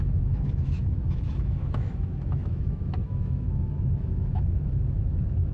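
Steady low engine and road rumble heard from inside a Suzuki Ertiga's cabin as it drives slowly in traffic, with a few faint scattered clicks.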